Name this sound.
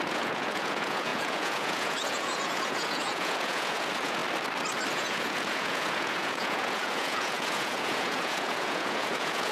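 wind noise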